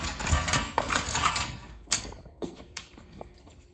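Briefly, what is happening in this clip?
Dogs moving about at a pet door panel.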